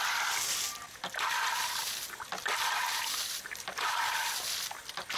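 Shoreline Marine 36-inch manual hand bilge pump being stroked, about five strokes a little over a second apart. Each stroke sends a gush of water pouring out of the outlet onto the grass, with a sharp knock from the pump at each turn of the stroke.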